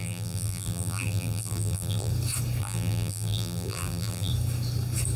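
Playing cards being handled and turned over one at a time: a scatter of soft, irregular clicks and light slides, over a low steady hum.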